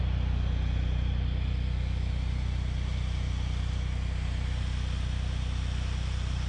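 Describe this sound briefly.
An engine running steadily at one even speed, a constant low drone.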